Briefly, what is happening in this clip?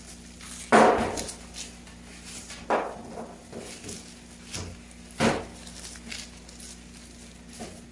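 Jackfruit pieces and seeds being handled on a stainless-steel counter.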